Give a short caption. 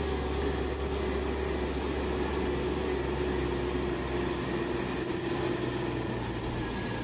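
Heavy vehicle engine running steadily, a low rumble with a steady hum that sinks slowly in pitch.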